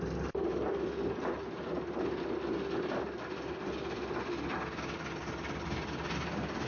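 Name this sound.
tractor engine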